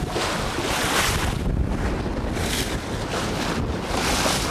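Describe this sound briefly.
Water rushing and splashing along the hull of a Neptune 24 sailboat under sail through choppy waves, with wind buffeting the microphone.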